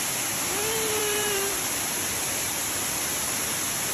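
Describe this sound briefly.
Steady rush of flowing water, an even hiss with no let-up.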